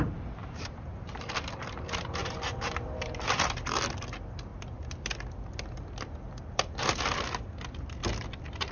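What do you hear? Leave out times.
Thin plastic transfer sheet of a vinyl decal crinkling and rustling as hands rub it down and peel it back off a van's painted side. The crackles and rustles come at an irregular pace, with a few longer rustles.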